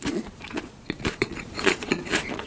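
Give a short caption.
Close-miked chewing of a soft bread bun filled with sausage and corn salad: a steady run of small irregular mouth clicks and smacks.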